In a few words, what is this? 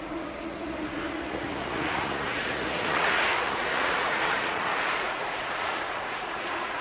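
jet airliner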